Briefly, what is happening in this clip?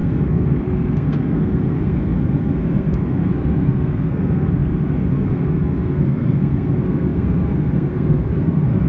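Airbus A320 cabin noise in flight.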